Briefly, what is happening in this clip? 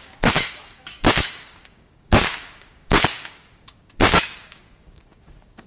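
Smith & Wesson M&P 15-22 .22 LR semi-automatic rifle firing CCI Standard Velocity rounds.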